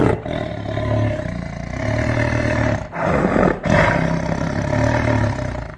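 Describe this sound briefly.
Big cats roaring in several short takes, one after another.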